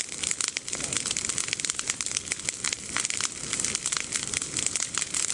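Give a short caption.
Bonfire of freshly cut green olive branches burning, the leaves crackling and popping densely and without pause.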